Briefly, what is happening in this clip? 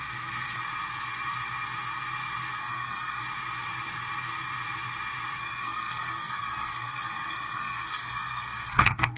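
Shower spray running steadily, water streaming down close to the microphone as a constant rushing hiss.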